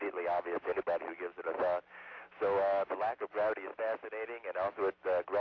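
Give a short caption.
A man speaking continuously over a narrow-band space-to-ground radio link, with a faint steady hum underneath.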